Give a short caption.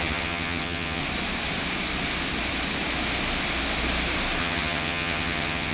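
Heavy tropical-storm rain falling steadily, an even dense hiss, over a low unsteady rumble of wind.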